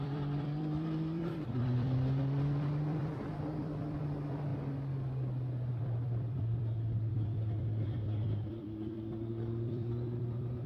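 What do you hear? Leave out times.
Triumph Sprint ST 955i's inline three-cylinder engine running at steady revs.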